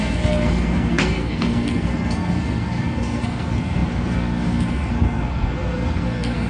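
Keisei 3000 series electric train running: a steady low rumble of wheels on rail with faint motor tones that shift in pitch and a sharp click about a second in.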